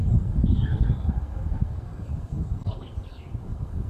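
Wind rumbling unevenly on the microphone, with a few short bird chirps about a second in and again around three seconds in.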